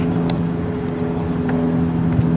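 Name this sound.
engine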